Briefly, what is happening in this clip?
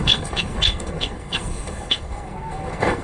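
Hens pecking at a pile of fresh greens.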